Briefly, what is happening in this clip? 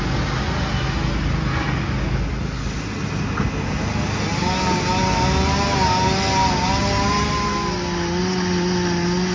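Fire engines' engines running with a steady low drone, the sound changing at a couple of points.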